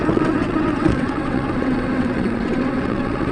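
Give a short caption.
Electric motors and gear drivetrains of 1/10-scale RC crawlers whining under throttle on a climb, the pitch rising as they spool up and settling as they crawl.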